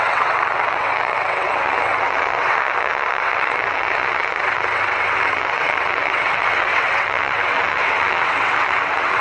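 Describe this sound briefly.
Steady aircraft engine noise: an even rushing sound that holds one level throughout.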